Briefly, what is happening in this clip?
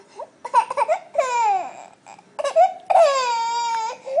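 Infant crying in a series of short, high-pitched wails, about five in all.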